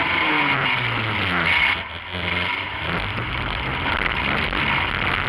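Compact demolition-derby car's engine, heard from inside the car, revving up over about two seconds, easing off briefly, then revving again over the steady din of the arena.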